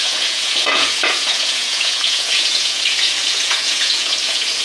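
Salted water with ghetkol leaves boiling hard in an uncovered aluminium kadai, a steady crackling, sizzling bubble. Two sharp knocks come about a second in.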